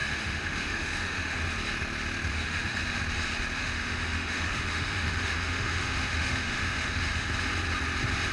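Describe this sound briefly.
Onboard sound of a go-kart's small engine running hard at racing speed.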